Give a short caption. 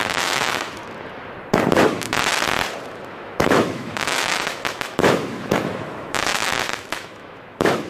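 The 'Geiler Macker', a 19-shot, 30 mm consumer firework battery, firing.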